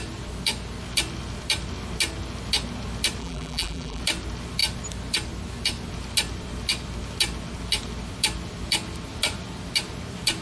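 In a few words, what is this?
clock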